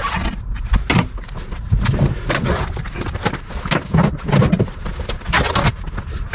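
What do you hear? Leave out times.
Workshop metalwork sounds: irregular metallic clinks, knocks and scrapes of tools and sheet steel being handled and worked, with a few longer stretches of rasping.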